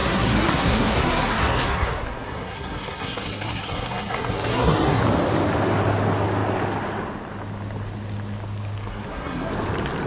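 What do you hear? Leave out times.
Sea waves breaking on a pebble beach and washing back over the stones.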